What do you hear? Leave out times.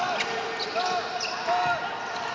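Live game sound on an indoor basketball court: the ball bouncing on the hardwood floor and sneakers squeaking, with players' voices carrying in the hall.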